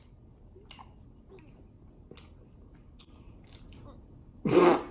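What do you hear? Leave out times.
Crunching bites into a hard Doritos-flavoured taco shell and chewing.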